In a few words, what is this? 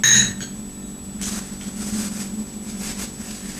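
spoon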